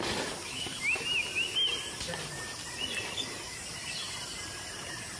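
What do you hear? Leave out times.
Outdoor ambience with a steady background hiss.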